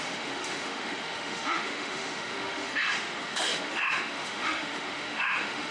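A small dog yipping in short, high yelps about six times, over a steady background hiss. One sharp click comes just before the yelps' midpoint.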